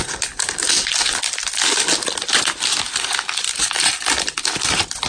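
Foil wrapper of a Pokémon booster pack crinkling as hands handle it and tear it open: a dense run of irregular crackles, the sharpest about a second in.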